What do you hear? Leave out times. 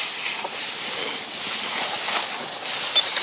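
Irregular rustling and crackling of dry leaves and twigs, with a few short high chirps.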